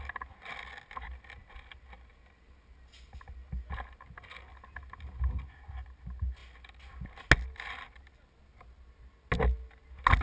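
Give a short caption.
Footsteps crunching over rubble and wooden planks, an irregular run of scrapes and knocks with a few sharper knocks, over a steady low rumble of handling noise on the body-worn camera's microphone.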